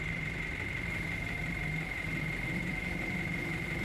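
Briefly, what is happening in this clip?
Vehicle engines idling and running at low revs, a steady low hum, with a steady high-pitched whine underneath.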